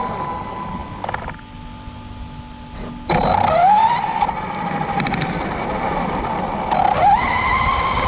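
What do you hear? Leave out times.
Arrma Outcast V2 RC truck's brushless motor and drivetrain whining, the pitch gliding up and down as the truck speeds up and slows, with its tyres churning beach sand and shell.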